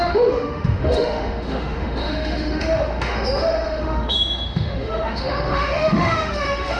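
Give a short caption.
Basketball bouncing on a hardwood gym floor, with repeated short knocks throughout, under players' and spectators' voices echoing in a large gym.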